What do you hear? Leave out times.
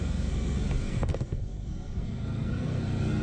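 Quad bike (ATV) engine running steadily under way, a low drone with wind and road noise on the camera microphone.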